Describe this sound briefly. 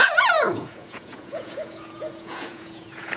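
Dogs giving drawn-out cries: faint ones early.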